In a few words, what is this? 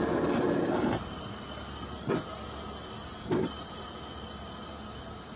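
gas torch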